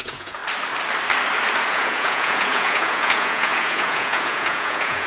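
Audience applauding, the clapping building up within the first second and then holding steady.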